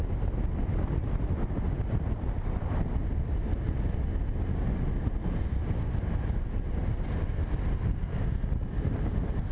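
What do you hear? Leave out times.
Cruiser motorcycle running at road speed: a steady engine drone under heavy wind rush on the microphone.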